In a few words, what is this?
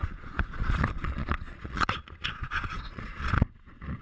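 dirt bike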